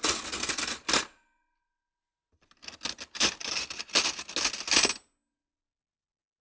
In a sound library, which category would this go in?
Sound effects > Objects / House appliances